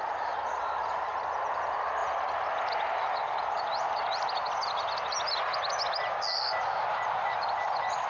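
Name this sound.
outdoor ambience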